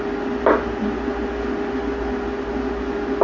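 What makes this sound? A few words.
kitchen knife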